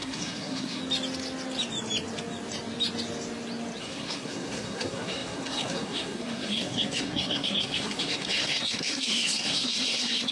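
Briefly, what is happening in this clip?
Male weaver bird chattering at its woven grass nest.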